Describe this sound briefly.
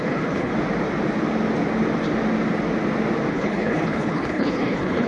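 Steady rumble and hum of a Munich S-Bahn electric train at the platform.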